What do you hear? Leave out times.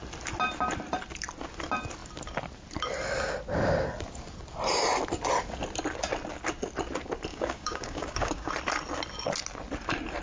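Close-miked eating sounds: a person biting into and chewing soft steamed buns, with many small mouth clicks and several louder mouthfuls spread through.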